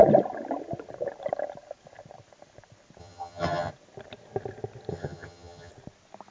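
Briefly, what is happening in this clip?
Underwater handling noise: irregular knocks, sharp clicks and scraping as the camera and spear brush through submerged cane stems and roots.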